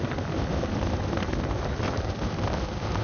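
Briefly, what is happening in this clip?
Wind buffeting the microphone while riding at speed, around 70 km/h, a loud rushing rumble with road and engine noise underneath.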